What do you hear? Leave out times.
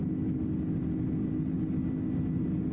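Steady cabin drone of a Boeing 767-300 in flight, heard from a window seat beside the turbofan engine: engine and airflow noise with a few steady low hum tones, unchanging throughout.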